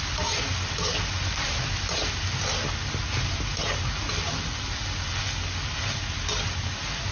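Slotted plastic spatula stirring and scraping quinoa fried rice around a wok, over a steady sizzle of frying. Several separate scraping strokes come in the first half, the last one about six seconds in.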